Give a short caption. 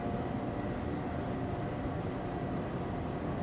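Fire engine's diesel engine idling: a steady low rumble, with a faint steady whine above it.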